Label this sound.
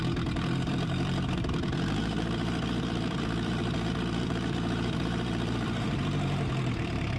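diesel engine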